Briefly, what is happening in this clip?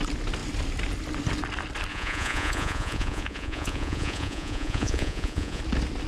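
Mountain bike riding fast down a dirt and gravel trail: continuous tyre rumble and wind noise on the camera mic, with many small rattles and clicks from the bike and loose stones, and a steady low hum.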